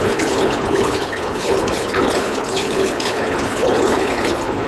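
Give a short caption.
Kitchen tap water running over a chayote held in the stream and splashing into a stainless steel sink, steady throughout.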